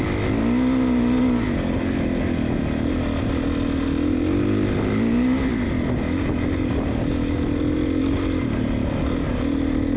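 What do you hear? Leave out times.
A 450 cc single-cylinder four-stroke dirt bike being ridden.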